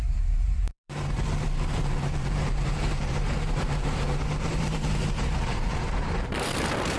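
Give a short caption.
Motor vehicle driving, heard loud from inside the cabin.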